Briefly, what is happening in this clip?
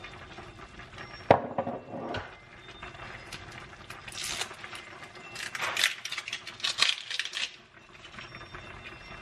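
Pork simmering in liquid in a stainless steel pan, a steady low bubbling hiss.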